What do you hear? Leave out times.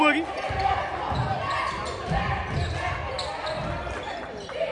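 Basketball being dribbled on a hardwood gym floor while sneakers squeak briefly on the court a few times, over crowd chatter ringing in a large hall.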